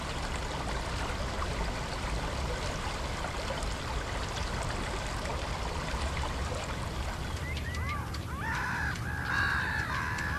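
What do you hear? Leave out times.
Water lapping over a steady low rumble.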